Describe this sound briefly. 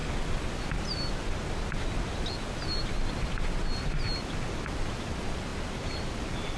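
Bicycle ride over rough grass heard from a helmet-mounted GoPro: a steady rumble and wind hiss from the bumps and airflow.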